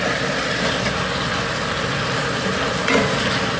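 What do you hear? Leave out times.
Mixed vegetables sizzling steadily in a cast-iron skillet with a splash of added water, being stirred with a wooden spatula.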